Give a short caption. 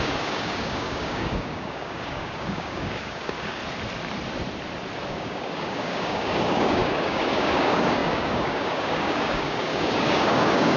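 Waves breaking and washing up a sand-and-shingle beach.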